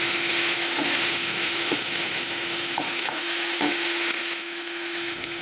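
Chopped onions, tomatoes and green chillies sizzling as they fry in oil in a non-stick pan, stirred with a spatula in strokes about once a second. A steady low hum runs underneath.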